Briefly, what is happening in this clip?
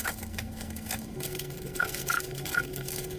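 Bubble wrap and packing tape being cut and pulled off a long cardboard parcel: scattered crackles and clicks of plastic and tape at uneven intervals.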